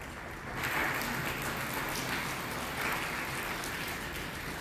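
Congregation applauding, swelling about half a second in and holding steady before dying down near the end.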